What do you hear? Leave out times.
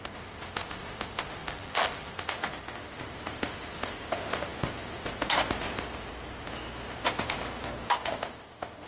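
New Holland 640 tractor's diesel engine running loud and steady as its front blade pushes soil.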